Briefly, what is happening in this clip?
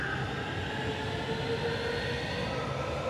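Warsaw Metro train pulling away from a station platform, its electric traction drive whining in several tones that climb steadily in pitch as it accelerates, over the running noise of the train.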